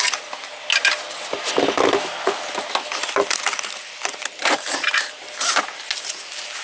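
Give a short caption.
Handling noise from a cut sheet of carpet being moved and laid into place.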